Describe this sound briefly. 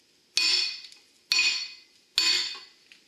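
Short sledgehammer striking the U-joint and yoke of a truck axle shaft clamped in a bench vise, driving out the rusted U-joint. A few light taps come first.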